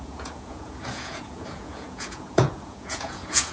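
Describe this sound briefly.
Intermittent light wooden knocks, clicks and rubbing from hands working a wooden bridge-clamping fixture and cam clamp on an acoustic guitar body, as clamping pressure is set on a freshly glued bridge.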